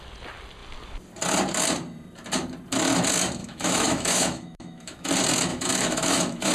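Old mechanical cash register being worked, its keys and mechanism clattering in a run of short rattling bursts starting about a second in.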